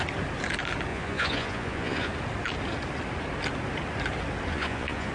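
A wrapper being handled on a picnic table: scattered short crinkles and clicks over a steady faint outdoor hiss.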